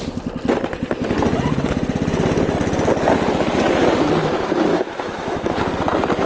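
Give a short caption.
Small engine of a tracked snow machine running steadily under load while it tows sleds across lake ice.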